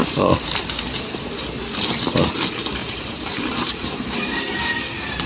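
Water running steadily into a large container of cocopeat, filling it to soak the coir for fermentation.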